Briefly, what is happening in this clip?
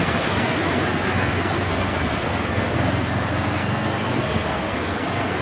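Floodwater rushing across a paved highway as cars drive through it, with a low engine hum at times.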